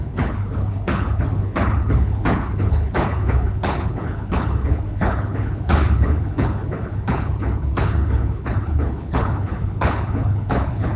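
Sneakered feet landing on a tiled floor in steady rhythmic jumping jacks, about one and a half landings a second.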